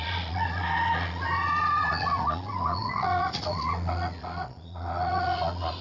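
Rooster crowing: a drawn-out call lasting a few seconds, then a shorter call near the end, over a steady low hum.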